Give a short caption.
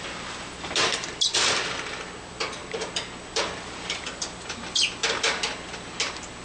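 Duct tape being peeled in strips off the wire of a bird cage: a scatter of short tearing and scraping sounds at irregular intervals, over a faint steady low hum.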